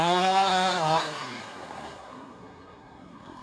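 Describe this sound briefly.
Two-stroke chainsaw cutting through a tree limb.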